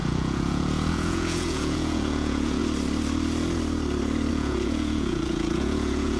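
KTM 350 EXC-F's single-cylinder four-stroke engine running under load as the dirt bike climbs slowly up a loose gravel slope, at fairly steady revs with small rises and falls in pitch.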